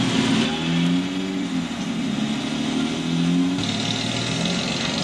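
1962 Austin-Healey 3000 Mark II's 3-litre inline six engine pulling away and driving, its pitch climbing and dropping back several times.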